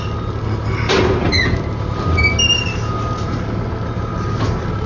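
Excavator's diesel engine running steadily as the machine is driven slowly down off the trailer, with a sharp knock about a second in and a fainter one near the end.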